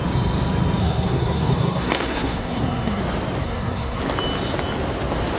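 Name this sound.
ambience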